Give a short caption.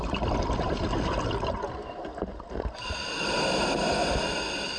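Scuba diver breathing through an open-circuit regulator underwater.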